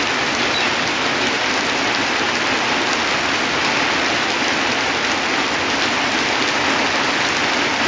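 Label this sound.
rain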